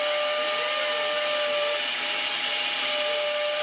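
Desktop CNC router spindle milling acetal plastic with a small end mill: a steady high-pitched whine over cutting noise, with a faint warble rising and falling about twice a second as the bit moves through its passes.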